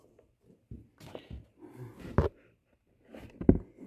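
Scattered handling clicks and knocks from an auto-darkening welding helmet being turned over and worked at, with two louder knocks, one about halfway through and one near the end.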